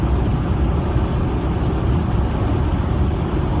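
Steady road and wind noise heard inside a Tesla Model X cabin at freeway speed. A short click comes at the very start.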